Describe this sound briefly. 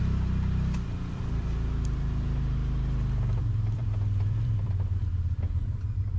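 Side-by-side UTV engine running steadily under way, with a broad rush of tyre and wind noise over it.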